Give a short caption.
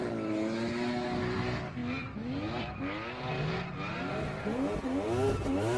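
Mazda 20B triple-rotor rotary engine revving hard, its pitch rising and falling again and again with the throttle, with tyres squealing in a drift.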